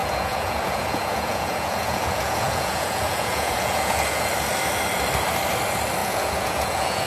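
HO scale model freight train running past on its track: a steady running noise of model locomotive motors and wheels on the rails, with a faint steady hum.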